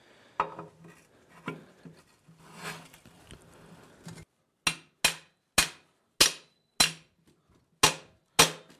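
Hammer striking the steel pivot pin of a two-post car lift's swing arm: about eight sharp metallic blows a little over half a second apart, each with a brief ring, starting about halfway in. Before them, faint clinks of the steel arm being handled.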